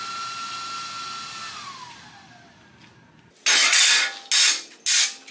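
A small power tool motor whines at a steady pitch, then winds down with a falling pitch about one and a half seconds in. From about three and a half seconds in come four short, loud bursts of MIG welding crackle: tack welds on a steel flywheel.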